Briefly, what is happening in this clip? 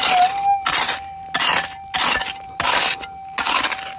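Hand pick chopping into hard red clay and caliche.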